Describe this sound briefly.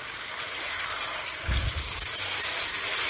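Brinjal, peas and onion sizzling in oil in a frying pan with tamarind pulp just added.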